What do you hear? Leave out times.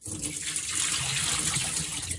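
Kitchen tap running into a stainless steel sink in several spells while a glass pot lid and a nonstick electric hot pot are rinsed.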